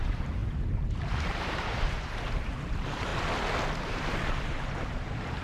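Small lake waves washing up on a sandy shore, the hiss of each wash swelling and fading every second or two, over a steady low rumble of wind on the microphone.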